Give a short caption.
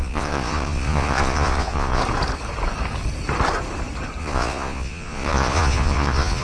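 Mountain bike riding downhill on a rough trail, with tyres rolling over the ground and the bike rattling and knocking over bumps. Steady wind rush on the microphone runs underneath.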